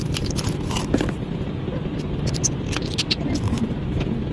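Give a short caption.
Weeding hook picking and peeling cut adhesive vinyl off its backing sheet: faint, scattered ticks and small crackling peels.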